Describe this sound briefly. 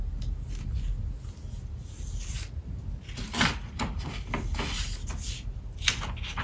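Paper book pages rustling and crinkling as hands press and smooth them flat against a wall: faint, short rustles.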